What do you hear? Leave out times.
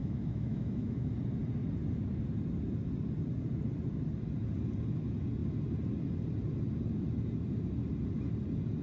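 Boeing 737-700 jet heard from inside the cabin during takeoff and initial climb: its CFM56-7B engines at takeoff thrust make a loud, steady, deep rumble.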